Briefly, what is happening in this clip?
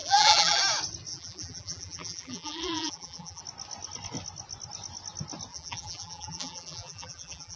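Goat bleating.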